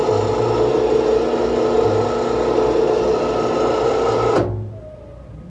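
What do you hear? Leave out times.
Motor of a motorized retractable patio screen running with a steady hum as it lowers the screen.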